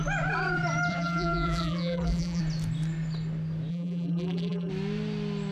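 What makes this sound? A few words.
rooster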